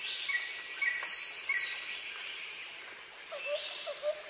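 Birdsong ambience: short chirps repeating about twice a second and a few quick falling whistles over a steady high hiss. Near the end a lower, faster run of chirps comes in.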